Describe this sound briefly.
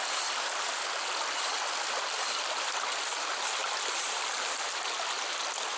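Shallow, rocky stream running over cobbles in a steady rush.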